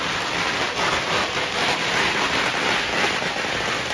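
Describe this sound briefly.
A long string of firecrackers going off in a continuous, rapid crackle of bangs.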